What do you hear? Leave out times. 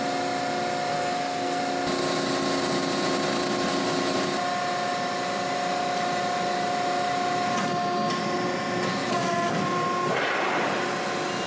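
Accurpress CNC press brake running, its hydraulic pump giving a steady hum.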